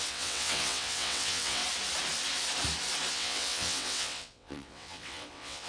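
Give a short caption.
A sponge with powdered cleanser scrubbed hard and fast against the inside of a plastic garbage can.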